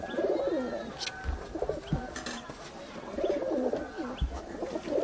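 Domestic Giribaz pigeons cooing in a loft: several low, rolling coos overlapping, repeating throughout. A few soft low thumps come in between.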